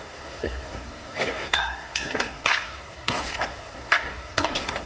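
A metal spoon stirring thick avial (vegetables in ground coconut and curd) in a steel pot, scraping through the mixture and clinking against the pot, with several sharp knocks, a couple of which ring briefly about two seconds in.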